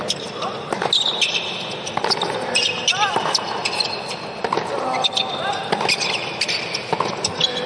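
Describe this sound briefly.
A hard-court tennis rally: the ball is struck by racquets over and over and bounces, with shoe squeaks on the court.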